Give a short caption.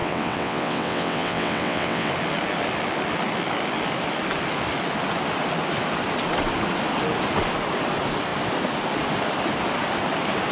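A mountain trout creek running high in flood after days of rain: a steady rush of fast water.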